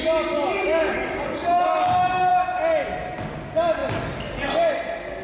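Pickup basketball game on a gym floor: the ball dribbling with sharp bounces and sneakers squeaking in short chirps again and again.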